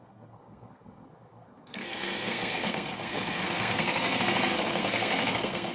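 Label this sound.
sewing machine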